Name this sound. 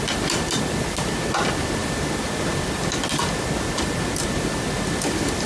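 CD case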